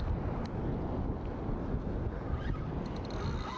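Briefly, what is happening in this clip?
Wind buffeting the action camera's microphone: a steady, heavy low rumble.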